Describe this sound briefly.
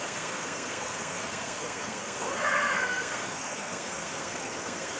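Steady rush of clear mountain water running, as from a spring-fed stream or small cascade.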